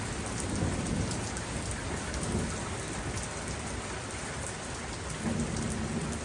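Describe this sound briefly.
Steady rain falling, with several low rolling rumbles of thunder.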